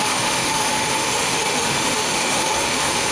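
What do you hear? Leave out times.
Band sawmill running, its blade ripping lengthwise through a large log as the carriage carries the log past; a steady, even noise.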